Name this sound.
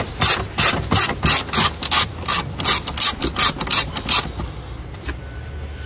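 ratchet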